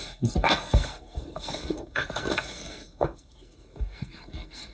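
Light knocks and taps of plastic toy tools and hands on a tabletop while kinetic sand is stamped and pressed. A quick cluster of knocks comes in the first second, one sharp click comes a little after three seconds, and quiet rubbing fills the gaps.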